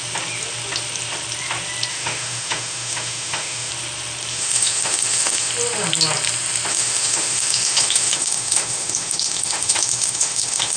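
Lumpia (Filipino spring rolls) frying in hot oil in a wok: a steady sizzle with scattered crackles and pops. The popping grows denser and louder about four and a half seconds in, and the sound stops abruptly near the end.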